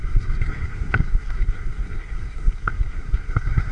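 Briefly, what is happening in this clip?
Mountain bike riding fast down a loose, stony gravel trail. Wind buffets the microphone in a heavy rumble, while the tyres crunch over stones and the bike rattles and clacks over bumps.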